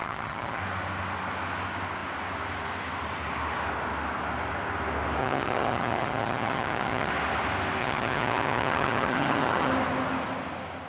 Poznan, overpass at Witosa freeway - above freeway
as usual heavy traffic on the freeway in both directions. all sort of sounds of passing cars. tires roar on the tarmac.